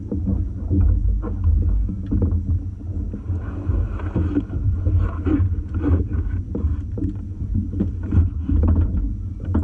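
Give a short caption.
Wind buffeting the microphone in an uneven low rumble, with water slapping the hull of a small fishing boat and scattered knocks on deck.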